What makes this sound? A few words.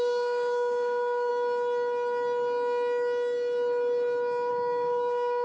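tornado siren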